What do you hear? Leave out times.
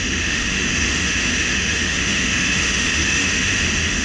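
Steady road noise from a car driving at speed.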